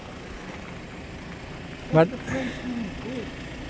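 Steady outdoor background noise with no distinct event, broken by a brief spoken word about two seconds in and faint voices after it.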